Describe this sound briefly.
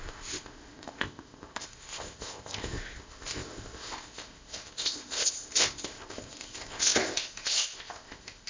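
Knife blade slitting clear packing tape along the seam of a large corrugated cardboard box: irregular scratchy strokes and sharp clicks, with the cardboard scraping and rustling as it is handled.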